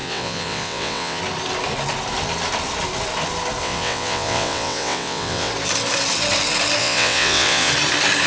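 Battery-powered Plarail toy trains running on plastic track: the steady whir of their small motors with the rattle of wheels on the rails, growing louder about two-thirds of the way through.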